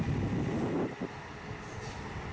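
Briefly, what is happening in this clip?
Amtrak passenger train running along the rails and pulling away.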